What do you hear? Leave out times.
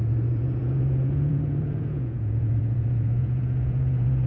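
6.6-litre Duramax LB7 V8 turbo-diesel pulling the pickup along, heard from inside the cab.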